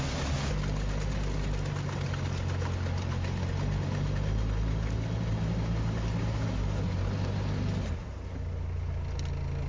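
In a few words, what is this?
vehicle engine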